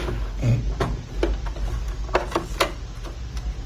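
Irregular light clicks and taps from a Singer M1605 sewing machine being worked by hand as the bobbin thread is brought up to the needle plate.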